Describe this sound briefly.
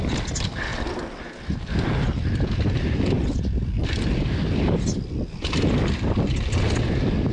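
Downhill mountain bike riding fast over a dry dirt and gravel trail: tyre roar and wind rushing over the microphone, with the bike rattling and clattering over bumps.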